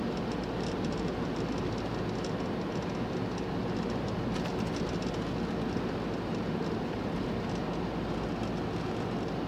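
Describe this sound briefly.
Steady road and engine rumble of a van cruising at speed, heard from inside the cab, unchanging throughout.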